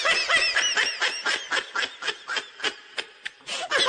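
Children laughing and giggling in quick repeated bursts.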